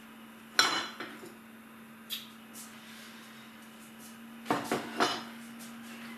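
Dishes and mugs clattering and clinking as they are moved about on a kitchen counter: a loud clatter about half a second in, a few lighter clinks, and another short run of clatters around four and a half seconds in. A steady low hum runs underneath.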